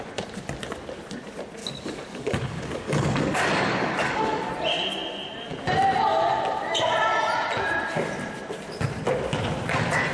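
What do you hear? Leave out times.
Futsal ball being kicked and bouncing on a wooden gym floor, sharp knocks scattered through the play, with players calling out. Everything echoes in a large hall.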